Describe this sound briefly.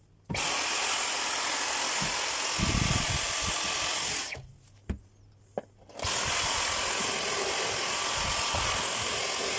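Dyson cordless stick vacuum running with a crevice tool: a steady, high-pitched motor whir.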